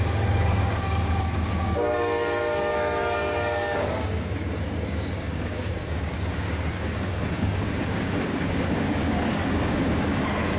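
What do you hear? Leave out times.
Freight train locomotive's air horn sounding the grade-crossing signal: two long blasts, three short ones and a final long blast, over the low rumble of the diesel engine. Afterward the train's cars roll past with a clickety-clack of wheels on rail joints.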